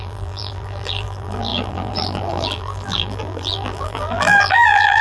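Chickens making soft short clucks and chirps, then a rooster starts a loud crow about three and a half seconds in, a long call held on a steady pitch.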